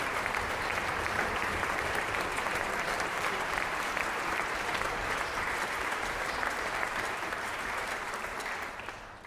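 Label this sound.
applause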